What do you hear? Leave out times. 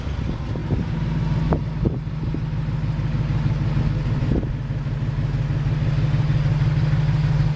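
Gasoline engine of a 1967 Chevrolet C50 grain truck idling steadily, growing louder toward the front of the truck.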